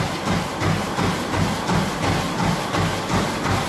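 Footfalls striking a motorised treadmill's running belt at a hard running pace, a steady rhythm of about three strikes a second, over the treadmill's steady running hum.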